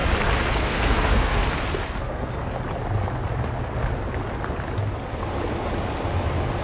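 Fountain water splashing in a steady hiss. About two seconds in it turns softer and duller, the splashing of a pool's arcing water jets.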